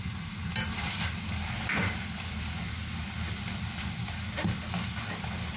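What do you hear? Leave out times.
Sliced mushrooms with garlic and onion sizzling in butter in a stainless frying pan, stirred with a plastic spatula.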